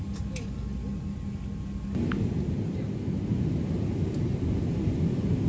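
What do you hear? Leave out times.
Jet airliner cabin noise during taxi: a steady engine hum with a faint whine.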